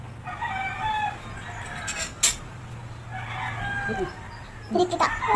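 Rooster crowing twice, each crow a held high call of under a second. Between the crows comes a single sharp click, and near the end more broken calls follow.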